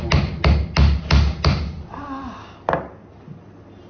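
Large kitchen knife hacking into a hard elephant apple (outenga): about six quick chopping blows, roughly three a second, stopping about two seconds in, then one more blow near three seconds.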